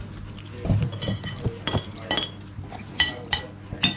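Metal spoons and forks clinking against ceramic plates and bowls: about half a dozen separate, short ringing clinks.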